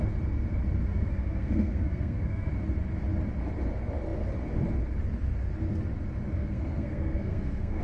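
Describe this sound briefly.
Steady low rumble of an InterCity passenger coach running along the line, heard from inside the coach: wheels on rails and the running gear, with no breaks or sudden knocks.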